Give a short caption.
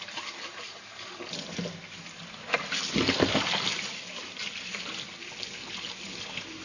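Kitchen faucet running into a stainless steel sink while a plastic chick waterer is rinsed under the stream, the water splashing in and around the plastic container.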